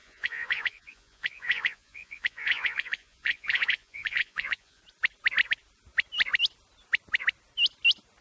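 Common quail calls, of the kind played as a hunting lure: clusters of two to four quick, sharp notes repeated about once a second, turning to higher, upward-flicking notes near the end.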